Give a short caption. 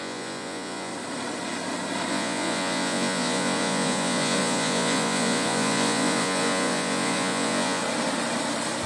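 Raketa hydrofoil running at speed on its foils, its diesel engine and the rush of its wake growing steadily louder as it approaches.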